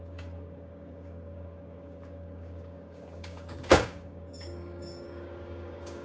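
A microwave oven door shuts with a single loud clunk, followed by a few quick high keypad beeps. The microwave then starts running with a steady hum.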